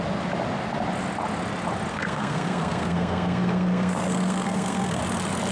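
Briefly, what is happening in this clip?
BMX bikes riding on pavement.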